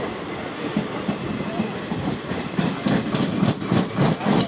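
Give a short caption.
Two passenger trains passing each other at speed on adjacent tracks, heard from an open coach door: a dense rush of wheel and rail noise from the passing coaches.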